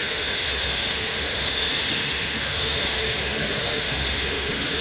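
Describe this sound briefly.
Passenger train running along the track with a steady rumble and rail noise.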